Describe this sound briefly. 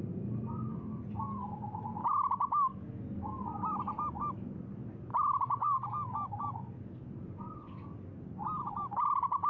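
Zebra dove (perkutut) cooing.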